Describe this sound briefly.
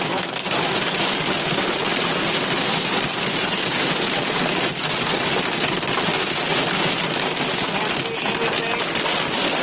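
Heavy rain mixed with hail beating on a car's roof and windshield, heard from inside the cabin: a dense, steady patter of countless small impacts.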